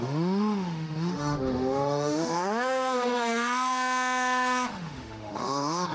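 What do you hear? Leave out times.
Snowmobile engines revving hard while skimming across water, pitch rising and falling with the throttle.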